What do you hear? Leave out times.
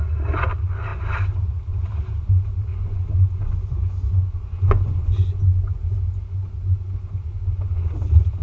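Low, steady rumble of an off-road vehicle crawling along a rough, muddy trail, picked up by a camera mounted on its hood, with a few short knocks and rattles as it goes over bumps.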